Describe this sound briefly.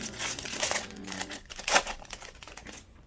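Foil wrapper of a Panini Select basketball card pack crinkling and crackling as it is handled and torn open by hand.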